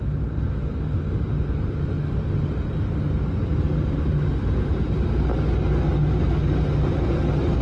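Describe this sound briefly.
Freight train hauled by a Siemens Vectron electric locomotive approaching and passing.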